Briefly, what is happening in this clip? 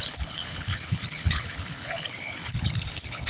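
A dog trotting on leash over asphalt: scattered light clicks and jingles from its claws and harness hardware, over intermittent low rumbles of wind on the microphone.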